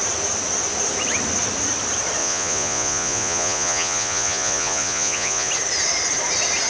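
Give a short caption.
Steady high-pitched insect drone.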